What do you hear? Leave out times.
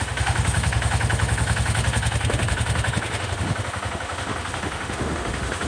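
Single-cylinder diesel engine of a two-wheel walking tractor running steadily under load while pulling a disc plough through sandy soil: a fast, even beat that grows louder and softer from time to time.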